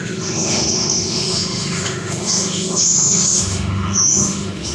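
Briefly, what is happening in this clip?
Small birds chirping in short, high calls several times, over a steady low hum.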